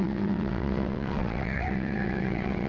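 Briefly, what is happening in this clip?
Go-kart running at speed on a karting track, recorded from the driver's helmet: a steady motor sound whose pitch rises and falls gently with speed through the corners, over constant road and wind noise.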